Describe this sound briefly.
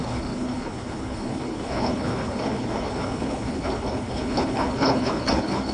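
Ride inside an eight-seat detachable gondola cabin: a steady hum with a few sharp clicks.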